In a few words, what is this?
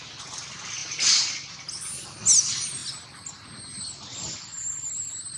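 animal calls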